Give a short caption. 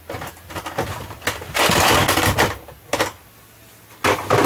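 Plastic cassette tape cases clicking and clacking as they are handled and stacked out of a cardboard box, in quick runs of small clicks.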